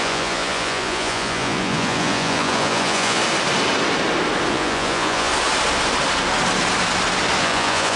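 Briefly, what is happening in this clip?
Ocean surf.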